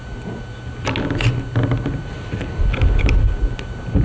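Several light clicks and handling noise from an AR-15 lower receiver's freshly installed trigger group and safety selector being worked by hand, scattered over a few seconds.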